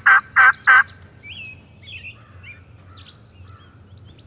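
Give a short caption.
Turkey yelping.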